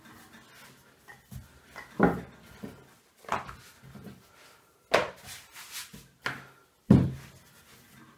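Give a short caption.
Wooden rolling pin rolling out puff pastry on a wooden board.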